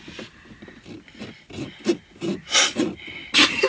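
Short, irregular breathy puffs from a person close to the microphone, a few a second, with a sharper hissing puff about three and a half seconds in.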